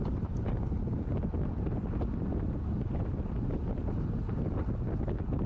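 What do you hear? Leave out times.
Wind buffeting the microphone of a road bike moving at about 35 km/h: a loud, steady, low rushing rumble.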